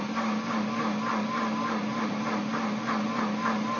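Motor of a Pampered Chef Deluxe Cooking Blender running steadily through a timed program, a constant hum with a faint regular pulse in it.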